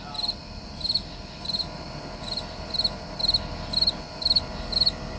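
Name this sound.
cricket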